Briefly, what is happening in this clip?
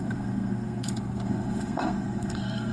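Fly-tying scissors snipping off the feather stems at the head of a tube fly in the vise: a few small sharp clicks.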